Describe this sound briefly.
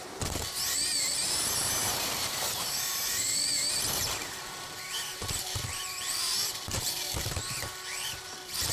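Xray XB2 2WD buggy's 13.5-turn stock brushless motor whining, rising and falling in pitch with the throttle, with several sharp knocks from the chassis over the track.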